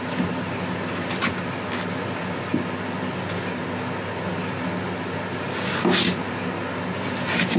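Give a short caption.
Steel cleaver cutting eggplant on a round wooden chopping block.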